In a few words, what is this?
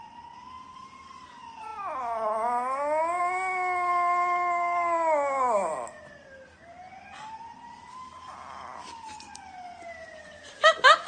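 dog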